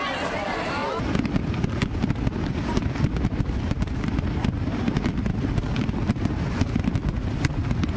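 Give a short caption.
Fireworks display going off: dense, continuous crackling and popping of fountain and rapid-fire fireworks.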